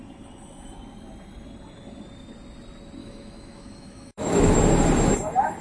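A yarn doubling machine starting up: a low steady hum with a faint whine that climbs slowly in pitch as the spindles run up to speed. About four seconds in, a loud rush of noise breaks in for about a second.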